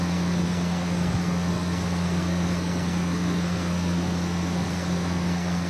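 An electric fan runs steadily, giving a low even hum with a hiss of moving air.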